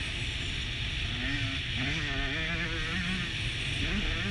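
Motocross dirt bike engine revving as it is ridden round the track, its pitch rising and falling with the throttle, under heavy wind rumble on the action-camera microphone.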